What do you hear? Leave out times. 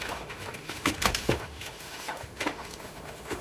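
Scattered knocks and thumps from moving about with a handheld phone: footsteps, handling of the phone and a door.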